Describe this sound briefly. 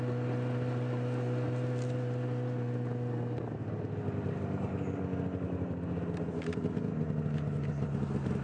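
Snowmobile engine running, heard from on board. Its pitch drops and climbs again a few times as the speed changes, under a steady rush of wind and snow, with a few sharp knocks.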